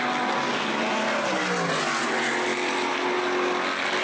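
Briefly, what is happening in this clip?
IMSA GT and prototype race cars passing one after another at full throttle. Their engine notes climb and drop back again and again as they shift up through the gears, with several cars overlapping.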